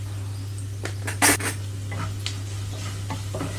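Wooden spatula stirring and scraping frying onions in a nonstick pan, with scattered light scrapes and one louder scrape about a second in.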